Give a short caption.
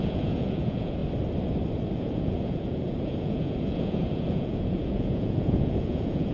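Steady rush of wind over the camera microphone from the airflow of a paraglider in flight, an even low rumbling noise with no breaks.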